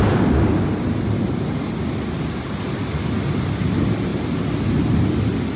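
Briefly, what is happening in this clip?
Heavy rain pouring steadily.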